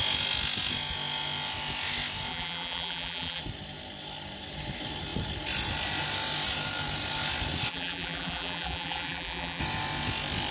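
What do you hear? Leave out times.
Scattered clicks and knocks of metal parts being handled as a wheel is fitted onto a bench grinder.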